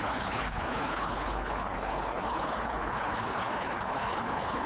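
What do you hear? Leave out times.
Steady rushing noise with a low rumble underneath, unbroken throughout.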